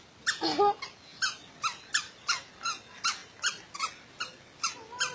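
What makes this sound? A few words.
squeaky shoes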